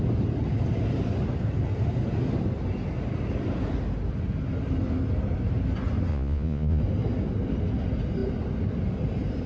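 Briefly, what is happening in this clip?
Container freight train's wagons rolling past, a steady rumble and clatter of wheels on the rails.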